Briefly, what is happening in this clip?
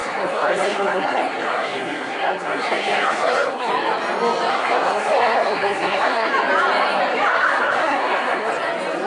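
Congregation chatting: many overlapping conversations at once, a steady hubbub of voices with no one voice standing out.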